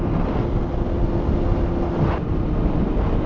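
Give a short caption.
Wind rushing over a helmet-mounted microphone at highway speed on a sport motorcycle, with the steady drone of the engine underneath.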